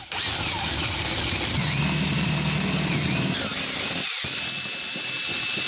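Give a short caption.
Cordless drill enlarging the mounting holes in a car speaker's frame.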